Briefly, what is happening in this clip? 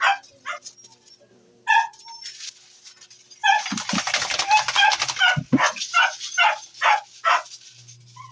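A wet dog yipping and whimpering in a run of short, high calls.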